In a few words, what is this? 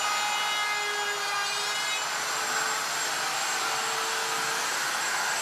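router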